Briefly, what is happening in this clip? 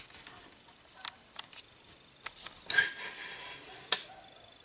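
Handling noise at a record turntable: scattered light clicks and taps.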